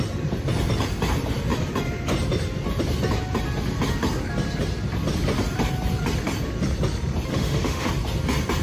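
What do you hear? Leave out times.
Container wagons of a long freight train rolling past, their wheels clacking steadily over the rail joints.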